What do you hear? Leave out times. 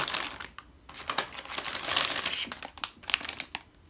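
Clear plastic bags around model-kit runners crinkling as hands handle them, in irregular bursts with short pauses between.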